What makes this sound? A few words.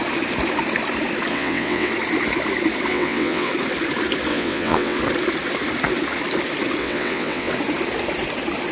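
spring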